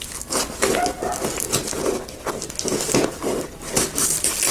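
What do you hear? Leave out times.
Packing tape and plastic crinkling and tearing in irregular crackles as a taped cardboard shipping box is worked open by hand.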